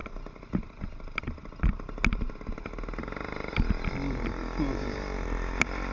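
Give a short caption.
Motorized bicycle's 60/80cc two-stroke engine running.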